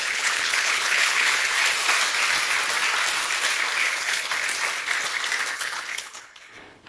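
Audience applauding. The applause starts at once, holds steady, and dies away near the end.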